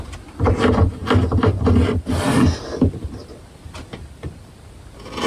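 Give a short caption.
Pencil scribing tool dragged along the edge of a wooden cabinet panel, scratching and rubbing on the wood: a run of short scratches and knocks, a pause.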